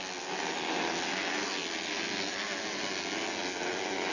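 Several racing motorcycles running at high revs on a dirt track, their engines overlapping in a steady, many-pitched drone.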